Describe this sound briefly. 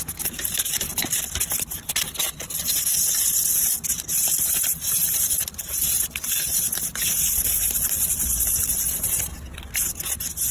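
A small brass screwdriver end cap being rubbed and polished by hand.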